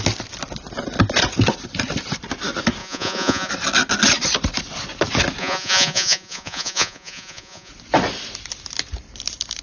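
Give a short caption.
Trading-card pack wrappers being torn open and crinkled by hand, an irregular run of tearing and crackling.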